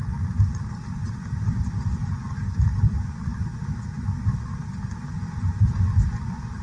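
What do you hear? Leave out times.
Car cabin noise while driving: a steady low rumble of engine and road.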